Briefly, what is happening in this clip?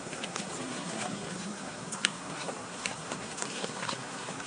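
A German Improved White goat chewing a piece of hard bread, with irregular sharp clicks as her jaws work the crust.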